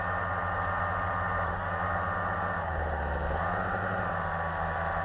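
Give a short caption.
Blade 350QX quadcopter's electric motors and propellers humming steadily, heard from the camera mounted on it.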